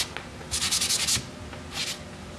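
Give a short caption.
Hand rubbing across drawing paper, smudging and blending pencil graphite shading.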